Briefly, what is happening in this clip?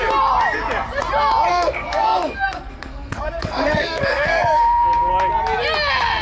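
Many voices shouting and cheering over one another as a batter gets a hit and runs the bases.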